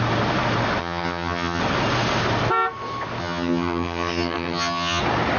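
A large forklift's engine running loud and close. About two and a half seconds in, a short toot of its horn sounds and the engine noise drops. After that come a few faint single beeps, like a back-up alarm, and some light clanks.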